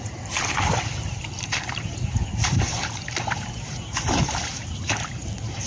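Long-handled rake dragged and splashed through shallow paddy water and rice plants, in short sloshing strokes about once a second over a steady low rumble.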